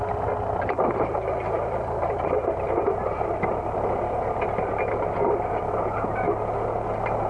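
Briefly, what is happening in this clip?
Disc harrow working soil behind a Universal DT445 diesel tractor: the engine runs steadily under load while the discs and frame clatter.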